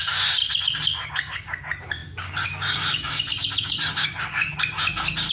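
Cockatiel eating from a feeding syringe, making a rapid run of short chirps and clicks, the begging and gulping noises of a hungry bird being hand-fed.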